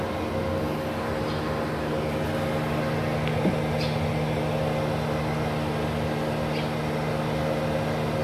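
Steady hum and fan noise from an idling inverter MIG welder, with a low drone that sets in just after the start and stops near the end, and a single faint click about three and a half seconds in; no arc is struck.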